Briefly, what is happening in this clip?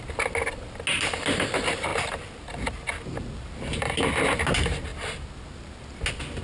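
Irregular clicks, knocks and rustling.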